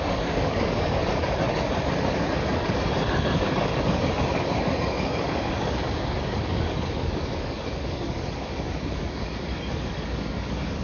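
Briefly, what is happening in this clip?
Freight cars of a long mixed train (autoracks, tank cars and covered hoppers) rolling steadily past: a continuous deep rumble with the clatter of steel wheels over the rail joints.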